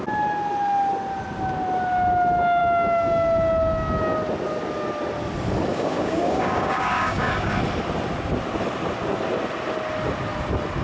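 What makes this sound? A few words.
fire engine siren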